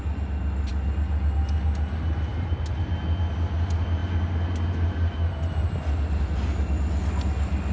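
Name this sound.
diesel locomotive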